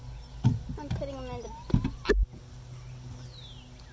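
Potatoes knocking into a slatted wooden crate, three hard knocks in all. A bird calls once in between, and a short falling chirp comes near the end.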